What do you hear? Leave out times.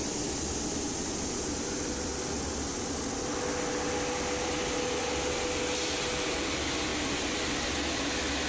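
5XZC-5DH black pepper cleaning machine running: a steady, loud rush of air from its centrifugal fan and cyclone, over a constant machine hum with a held note.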